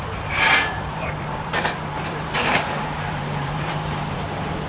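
A steady low hum with short knocks or scrapes: three in the first three seconds, then one more near the end.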